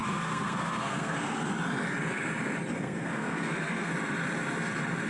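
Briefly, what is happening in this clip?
Portable butane canister torch burning with a steady rushing hiss, its flame heating the joint of a refrigerator's copper filter drier that is being replaced.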